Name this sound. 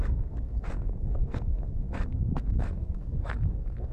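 footsteps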